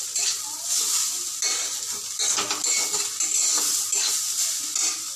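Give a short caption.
Flat metal spatula stirring and scraping chopped banana stem around a metal kadai, with frequent clicks against the pan over the light sizzle of frying.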